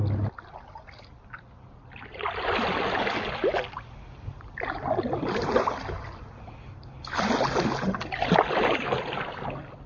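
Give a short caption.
Kayak paddle strokes.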